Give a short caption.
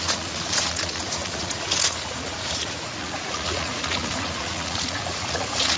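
Small stream running and trickling over rocks, a steady rush with a low rumble under it and scattered sharp clicks.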